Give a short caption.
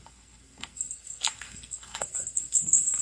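Kittens moving about and eating at their food bowls on a plastic feeding tray: faint scattered clicks, taps and crunches.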